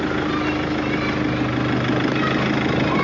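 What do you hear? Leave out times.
Outdoor ambience: the steady low hum of an engine running under a noisy haze.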